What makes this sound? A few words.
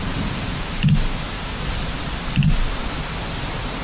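computer mouse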